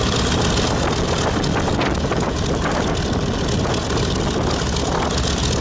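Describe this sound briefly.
A B-25 Mitchell bomber's Wright R-2600 radial engine runs steadily during warm-up on the ground, with its propeller turning. The sound is a loud, even drone that holds constant throughout.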